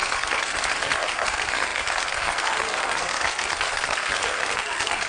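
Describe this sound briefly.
Studio audience applauding, many hands clapping steadily.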